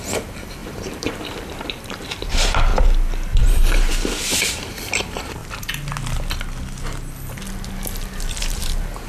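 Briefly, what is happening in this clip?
Close-miked chewing and wet mouth sounds of a person eating naan, rice and curry, with scattered sharp clicks.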